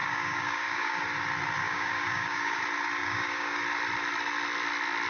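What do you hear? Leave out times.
Portable 12 V tyre inflator's small piston compressor running with a steady, even hum, pumping air into a flat car tubeless tyre as the pressure slowly climbs. The car's engine idles underneath.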